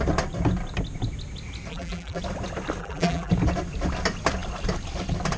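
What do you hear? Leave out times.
Handling noise from an angler fighting a bass on a spinning rod and landing it into the boat: scattered clicks and rustles from the reel and clothing.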